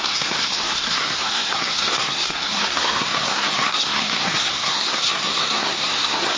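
Steady thunderstorm downpour: a dense hiss of rain, dotted with the small ticks of individual drops striking.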